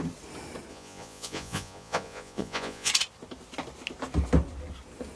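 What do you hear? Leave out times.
Irregular knocks, taps and clicks of hands handling a multimeter and the opened air fryer's parts on a bench.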